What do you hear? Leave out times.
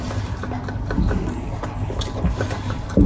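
Raccoon eating from a stainless steel pot: irregular wet chewing and small clicks from inside the pot, with a few louder knocks.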